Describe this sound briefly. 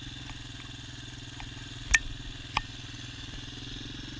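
Quad ATV engine running steadily at speed, with wind noise on the bike-mounted microphone.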